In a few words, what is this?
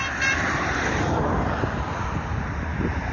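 wind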